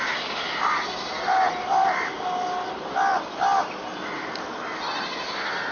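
An animal calling: about six short, pitched calls, the loudest coming in two quick pairs.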